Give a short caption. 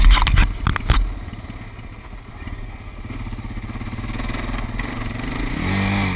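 Suzuki ATV engine running at low speed.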